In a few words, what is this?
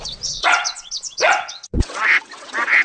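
goose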